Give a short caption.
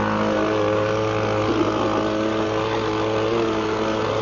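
Handheld two-stroke gas leaf blower running steadily at a constant engine pitch, blowing loose rust and dirt off a pickup truck's frame.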